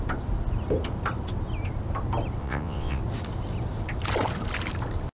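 Water sloshing and small knocks around a small jon boat as a pike is handled over the side for release, with a louder splash about four seconds in; a steady low wind rumble on the microphone underneath. The sound cuts off suddenly near the end.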